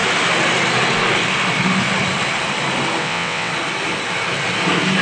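Hornby Triang OO gauge model trains running round the layout: a steady whirr of small electric motors and wheels on the track.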